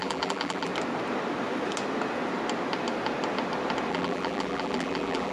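Steady low background hum with faint, sharp clicks, several a second at first and more spaced out later.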